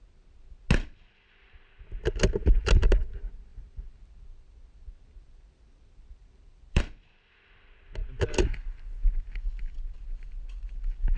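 Two rifle shots from a 6mm Creedmoor bolt-action rifle, about six seconds apart. Each is followed about a second later by a quick clatter of metallic clicks as the bolt is worked to chamber the next round, with lighter clicks and handling noise near the end as the rifle is shifted on the barricade.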